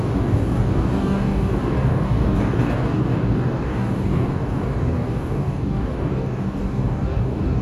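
New York City subway train (R142-family car) running along the track, a steady rumble of wheels on rail with a low hum underneath.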